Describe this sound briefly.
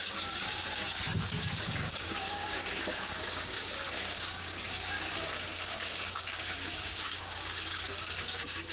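Tap water running into a concrete washtub as freshly dug sweet potatoes are rubbed and splashed clean by hand.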